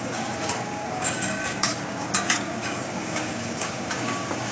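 Food sizzling on a hot hibachi steel griddle, a steady frying hiss, while a metal spatula scrapes and clacks against the plate several times.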